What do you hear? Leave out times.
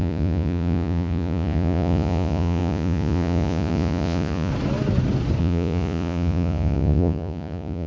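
Diesel engines of large tour buses running steadily at idle or crawling close by, with people's voices talking in the background.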